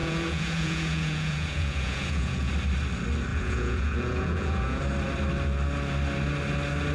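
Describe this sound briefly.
Four-cylinder Honda F4-class race car's engine at racing speed on an oval.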